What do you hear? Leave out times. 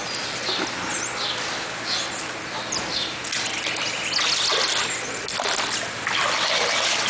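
Backyard ambience: small birds chirping on and off over a faint trickle of water, with a few scattered sharp taps and knocks.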